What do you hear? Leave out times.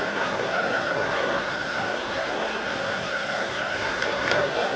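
Hypervolt percussion massage gun running steadily, its head pressed into the muscles of the back.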